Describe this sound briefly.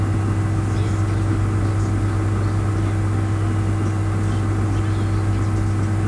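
Steady low electrical hum with faint room noise, unchanging throughout.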